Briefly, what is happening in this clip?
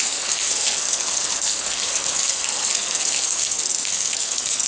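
Heavy rain falling in a downpour: a dense, steady hiss with many individual drops splashing close by.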